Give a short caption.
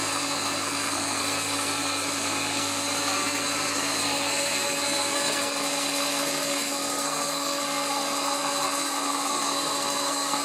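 Plastic corrugated conduit extrusion line running: a steady mechanical drone with a constant hum and a thin high whine.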